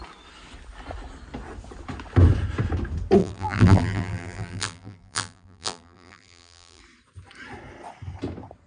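Knocks and thumps of someone stepping through a wooden cabin door and down into a narrowboat's cabin: one heavy thump about two seconds in, a few lighter knocks, then three sharp clicks about half a second apart.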